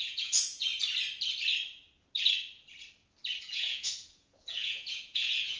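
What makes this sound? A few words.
budgerigar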